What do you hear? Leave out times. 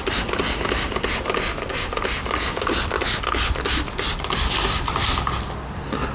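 Hand trigger spray bottle squirting anti-corrosion preparation onto a bare steel car rear subframe.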